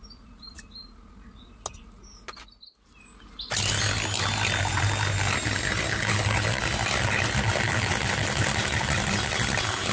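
Electric hand mixer beating eggs in a stainless steel bowl, starting about three and a half seconds in and running steadily, with a low motor hum under the whirr of the beaters. Before it starts, a few faint bird chirps.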